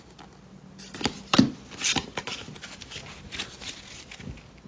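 Hockey trading cards handled in a stack, cardboard cards sliding and snapping against one another in a scatter of short flicks and rustles, the loudest about one and a half seconds in.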